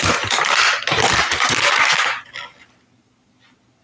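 Clear plastic pouch crinkling as it is turned over in the hands: a dense run of sharp crackles lasting about two seconds that then stops.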